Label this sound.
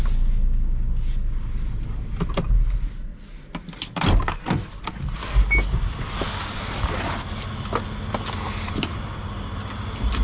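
car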